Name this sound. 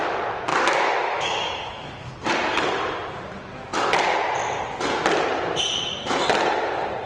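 squash ball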